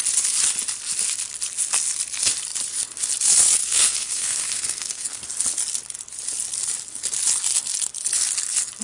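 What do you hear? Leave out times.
Hands crumpling and pulling white protective wrapping off a new leather backpack's straps: a continuous crinkling rustle with many sharp crackles.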